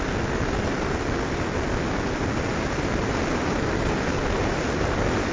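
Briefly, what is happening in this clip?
Airflow rushing over a camera riding on a radio-controlled F-86 Sabre model jet in flight, with a thin high whine from the model's power unit.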